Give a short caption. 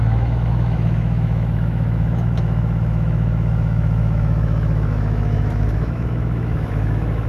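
Sumitomo S160 excavator's diesel engine running steadily while the machine digs and lifts mud out of a ditch.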